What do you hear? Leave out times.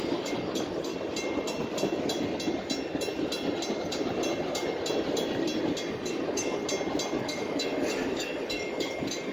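Reading & Northern 425, a 1928 Baldwin Pacific-type steam locomotive, sounding its whistle.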